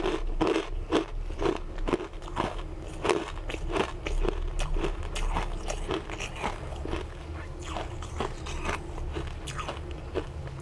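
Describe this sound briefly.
A person biting and chewing through a block of frozen, crushed pink ice: a dense, continuous run of crisp crunches.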